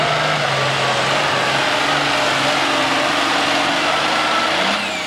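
Super stock pulling tractor's turbocharged diesel engine running flat out under full load while it drags the weight-transfer sled. About five seconds in the throttle comes off, the sound drops away and a whine falls in pitch as the engine winds down at the end of the pull.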